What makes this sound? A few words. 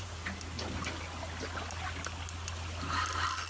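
boat motor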